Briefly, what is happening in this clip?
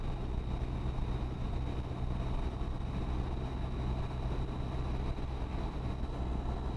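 BMW R1200RT flat-twin boxer motorcycle cruising steadily at about 70 mph: a constant low engine drone under heavy wind and road noise, with a thin steady high whine over it.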